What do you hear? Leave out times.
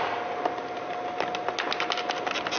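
Chrome vinyl wrap film being worked and trimmed with a blade along a grille recess: quick runs of small clicks and crackles.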